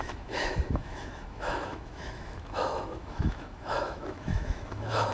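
Mountain biker breathing hard in a steady rhythm, a breath about every second, while pedalling uphill, with a few short low thumps from the bike and camera jolting over the trail.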